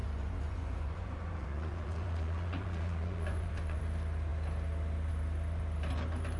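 JCB tracked excavator's diesel engine running steadily with a deep hum as the machine digs and swings a loaded bucket, with a few short knocks from the working gear near the middle and again toward the end.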